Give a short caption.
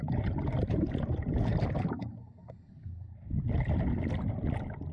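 Scuba diver breathing through a regulator underwater.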